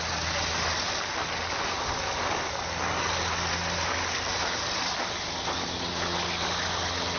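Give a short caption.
Two battery-powered Lego toy trains running on a wooden track.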